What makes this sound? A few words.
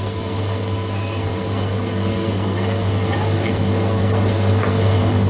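hum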